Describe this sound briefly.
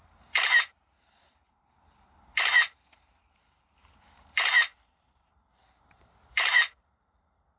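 Drone app's camera-shutter sound on the phone, one click for each photo of an interval (hyperlapse) sequence.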